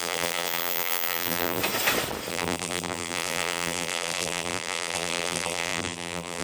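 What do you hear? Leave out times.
EH200 electric locomotive and a long freight train of tank wagons passing close by.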